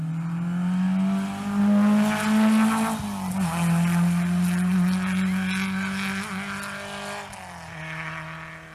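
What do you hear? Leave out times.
Historic rally car's engine revving hard as it accelerates past at full throttle, rising in pitch.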